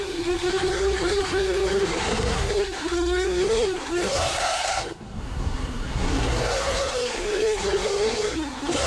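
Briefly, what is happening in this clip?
Brushless motors of a Dronewolf Pup FPV quadcopter whining in flight, the pitch rising and falling constantly with the throttle.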